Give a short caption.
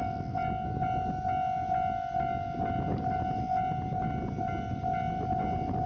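Level crossing warning bell ringing in quick, even strokes.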